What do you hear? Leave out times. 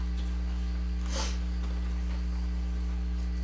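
Steady electrical mains hum, with a few short crackles of powdered tortilla chips being picked up and chewed.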